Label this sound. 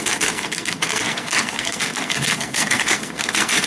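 plastic bag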